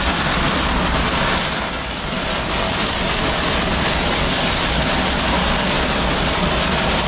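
Gunite (dry-mix shotcrete) nozzle spraying concrete onto a stone wall: a loud, steady rush of compressed air and material, with a brief dip about two seconds in.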